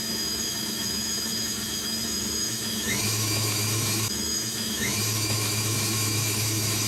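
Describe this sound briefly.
KitchenAid Artisan stand mixer whipping egg whites and powdered sugar into a meringue with its wire whisk.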